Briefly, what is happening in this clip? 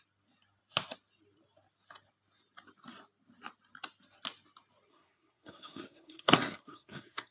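A cardboard box being unpacked by hand. Scissors snip and a paper label and tape tear away, and the cardboard rustles, scrapes and knocks as the flaps are pulled open, with a few louder knocks among the smaller clicks.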